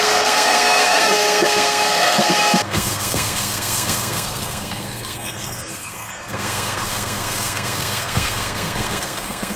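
A shop vacuum runs steadily, its hose nozzle drawn over the wooden cabinet, and cuts off abruptly about two and a half seconds in. After that a cloth rubs a finish over the wood in long wiping strokes, with a low hum underneath.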